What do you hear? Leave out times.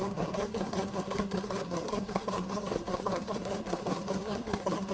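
Voron 3D printer printing at high speed: its stepper motors whine and buzz steadily as the toolhead darts about.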